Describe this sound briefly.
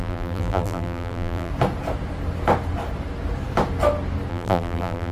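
Kitchen knife chopping vegetables on a cutting board: a handful of sharp, irregularly spaced knocks.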